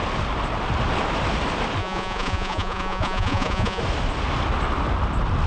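Small waves washing and breaking over shoreline rocks, the surf swelling and easing as each wave comes in, with wind rumbling on the microphone.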